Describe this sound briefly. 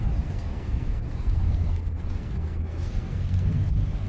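Wind rumbling on the microphone: a steady low rumble with no distinct events.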